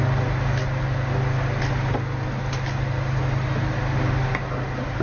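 A steady low mechanical hum, with a few light clicks and taps as ingredients are picked off a cutting board and dropped into a pot.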